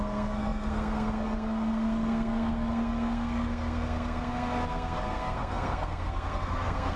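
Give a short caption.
Spec E30 BMW race car's engine running hard, its note rising and falling as the car accelerates, brakes and changes gear.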